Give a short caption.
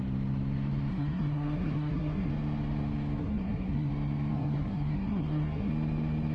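Motorcycle engine running steadily under way, heard from on board over a low rush of wind noise.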